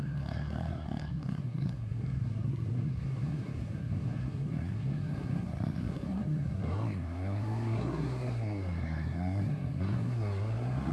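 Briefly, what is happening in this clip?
Dirt bike engines running hard under load as bikes climb a muddy bank, their rear wheels spinning in the mud.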